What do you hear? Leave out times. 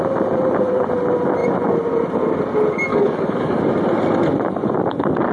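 Motorized couch running over rough ground, a steady rumble of its drive and wheels, with wind buffeting the microphone.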